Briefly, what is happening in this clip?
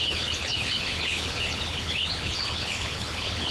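Many small birds chirping and twittering in quick short calls, over a steady low hum.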